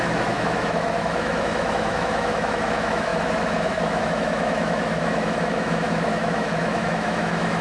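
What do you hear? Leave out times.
2019 Harley-Davidson Street Glide Special's Milwaukee-Eight V-twin, fitted with an aftermarket exhaust, idling steadily.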